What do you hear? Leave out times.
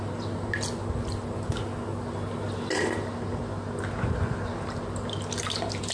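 Hands rinsing sliced figs in a basin of water and lifting them out.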